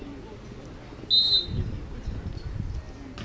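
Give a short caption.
A referee's whistle.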